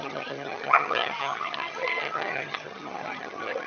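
Overlapping chatter of spectators' voices, with one short, loud, rising call about a second in.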